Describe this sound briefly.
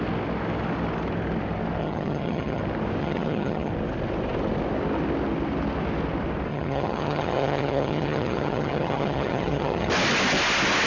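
AH-64 Apache attack helicopter flying with its rotor and twin turboshaft engines running loud and steady.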